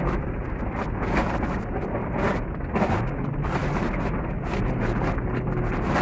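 Plastic tarpaulin rustling and crinkling as it is pulled and tucked by hand, in irregular crackles.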